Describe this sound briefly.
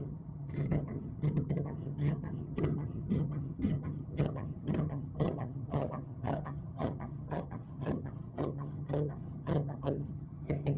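Fabric scissors snipping through Chanel-style tweed while cutting a long stripe.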